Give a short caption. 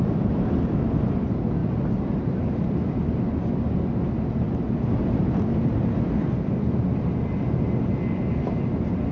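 Steady running noise of a 300 series Shinkansen at high speed, heard inside the passenger cabin: a loud, even rumble with a faint steady whine above it.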